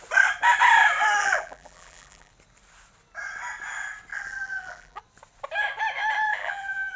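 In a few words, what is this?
rooster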